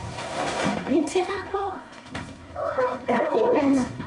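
Young puppies whining and yelping in short, high, bending calls, mixed with a woman's high-pitched wordless voice; rustling in the first second.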